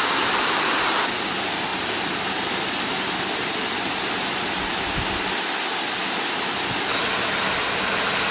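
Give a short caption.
Shallow river running over rocks in a riffle: a steady rush of water.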